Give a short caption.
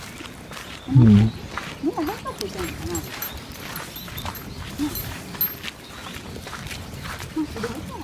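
Footsteps on a paved path with scattered irregular clicks, and a few short, low vocal sounds.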